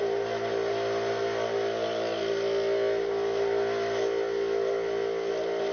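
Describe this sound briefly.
Dremel Moto-Shop scroll saw running steadily as its blade cuts through 5 mm plywood, a constant motor hum.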